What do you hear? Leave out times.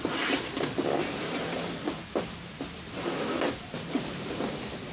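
A sheet of 80 g/m² A4 paper being handled, creased and smoothed flat by hand.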